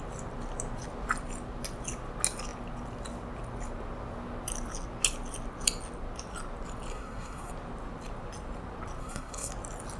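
A person chewing McDonald's Twister fries close to the microphone: faint chewing with scattered short clicks and smacks of the mouth.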